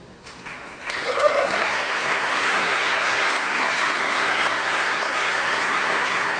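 Audience applauding, starting about a second in and holding steady.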